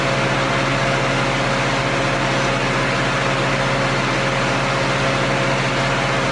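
Steady hum and hiss of a running motor-driven machine, with a low even drone and a fainter higher tone.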